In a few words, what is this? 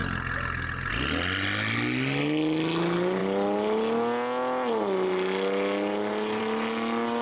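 car exhaust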